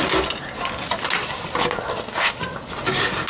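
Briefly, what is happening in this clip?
Plastic model-kit sprues handled and lifted out of their cardboard box, with irregular light clicks, clacks and rattles of hard plastic, and a papery rustle as the instruction sheet is spread out.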